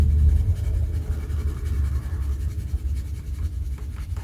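Castle Arts colored pencil scratching quickly back and forth on paper as a swatch square is shaded in, over a low steady hum.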